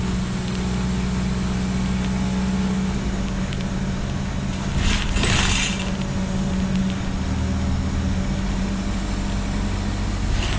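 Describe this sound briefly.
Bus engine and drivetrain heard from inside the passenger saloon while the bus is under way.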